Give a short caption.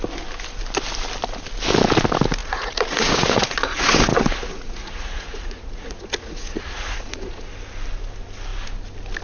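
Rustling of dry brush and crunching in snow as someone moves about picking berries by hand.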